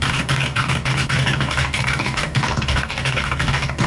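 Fast typing on a DAREU A104 PRO 8K mechanical keyboard in stock form: a dense, continuous run of keystrokes. The keyboard's gasket-mounted PC-plate build is filled with silicone and foam dampening, which is meant to absorb its noise.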